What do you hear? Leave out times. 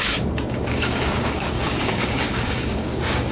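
Protective plastic film being peeled off a PC case's clear side window panel.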